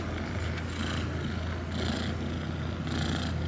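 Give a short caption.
Long-haired domestic cat purring steadily close to the microphone.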